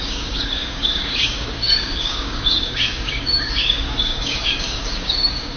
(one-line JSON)
{"title": "丹路, 南迴公路 Shizi Township - Bird call", "date": "2018-03-28 05:52:00", "description": "Beside the road, Chicken roar, in the morning, Traffic sound, Bird call\nBinaural recordings, Sony PCM D100+ Soundman OKM II", "latitude": "22.20", "longitude": "120.75", "altitude": "90", "timezone": "Asia/Taipei"}